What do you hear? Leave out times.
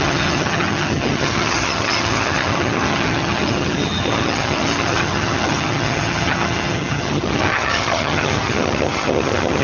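Komatsu PC210 hydraulic excavators' diesel engines running under load as they dig sand, with scattered clanks and knocks of bucket and tracks.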